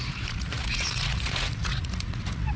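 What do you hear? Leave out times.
Dry fallen leaves crackling and rustling under a young macaque foraging among tomato plants.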